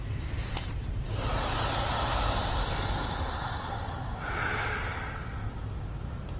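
Two breathy hisses from a person breathing out close to the microphone: a long one of about two seconds, then a shorter one about four and a half seconds in, over a steady low hum.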